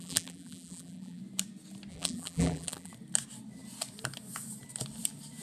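A sheet of paper being folded and creased by hand on a tabletop: scattered crinkles and sharp little clicks, with one dull knock about two and a half seconds in.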